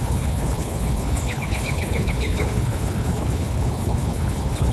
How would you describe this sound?
Soundscapes > Nature
Recorded backyard ambience using my iPhone 11, edited in Ableton. Birdsongs from Southern Central Ontario.